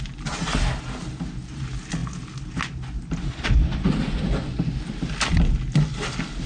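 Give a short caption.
Hands digging and scooping damp worm-bin bedding of castings and shredded paper into a mesh sifting pan: irregular rustles and soft thuds with each handful.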